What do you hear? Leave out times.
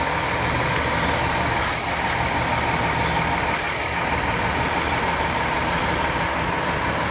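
A steady mechanical hum with a constant high whine, as of machinery running without pause.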